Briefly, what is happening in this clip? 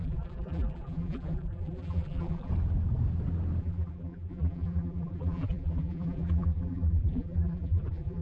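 Yamaha jet ski's engine running at low speed with a steady low drone, under water splashing along the hull and wind buffeting the microphone.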